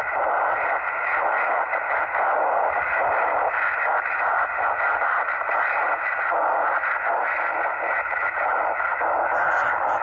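Steady hiss from a single-sideband (USB) radio receiver, the noise held to the narrow voice band. The receiver is listening through the 10 GHz receive chain for a weak rain-scatter reply.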